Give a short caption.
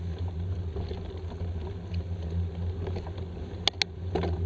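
Mountain bike riding fast down a dirt forest trail, heard from an on-board camera: a steady low rumble of tyres on the ground and wind on the microphone.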